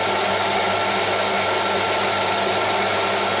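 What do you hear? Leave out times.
Metal lathe running steadily at about 540 rpm under power feed, turning a tough, near-hard steel arbour on a final finishing pass. It gives a constant hum with a steady whine on top.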